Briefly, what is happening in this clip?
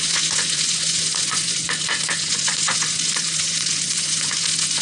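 Bacon, sausage and shallots sizzling in a frying pan while a wooden spoon stirs spinach in, scraping and tapping against the pan.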